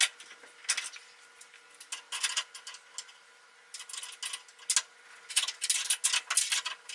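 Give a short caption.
Light metallic clicking and clattering of hand tools and metal parts being worked on a pickup's bare steel frame, in irregular runs of quick ticks with pauses between.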